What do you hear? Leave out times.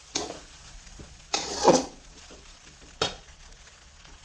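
Steel spatula scraping and clanking against a large hammered aluminium pan as beef fried rice is stir-fried, over a steady sizzle.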